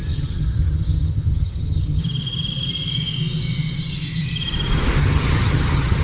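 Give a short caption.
Many small birds chirping and trilling in a dawn chorus over a low steady hum.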